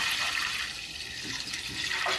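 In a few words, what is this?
pouring milk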